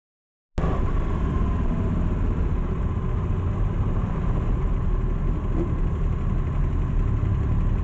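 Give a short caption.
Motorcycles riding in street traffic, heard from a camera on a moving bike: a steady, loud low rumble of engines mixed with wind buffeting the microphone.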